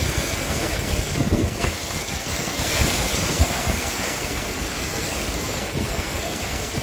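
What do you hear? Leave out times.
Strong storm wind gusting through banana plants and trees, the leaves rushing and thrashing, with wind rumbling on the microphone. The gusts rise and fall.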